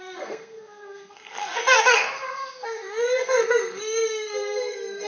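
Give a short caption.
Infant crying in long, high, wavering wails.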